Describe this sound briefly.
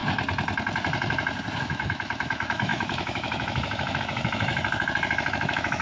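Mahindra 215 mini tractor's single-cylinder diesel engine running steadily under load while it pulls a rotavator through dry soil.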